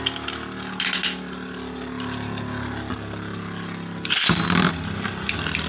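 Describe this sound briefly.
Metal-wheel Beyblade tops spinning in a plastic stadium with a steady whir.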